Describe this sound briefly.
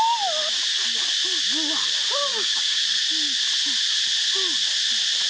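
Forest ambience: a steady high insect drone under many short, overlapping rising-and-falling animal calls.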